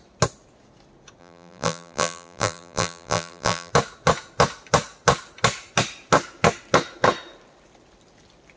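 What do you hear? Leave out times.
A tool striking wood.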